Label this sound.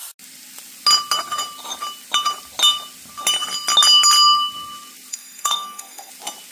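frying pot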